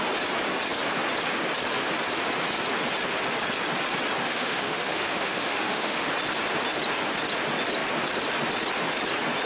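Automatic bouillon-cube wrapping and packaging machines running: a steady, dense mechanical clatter and hiss with faint rapid ticking, at an even level throughout.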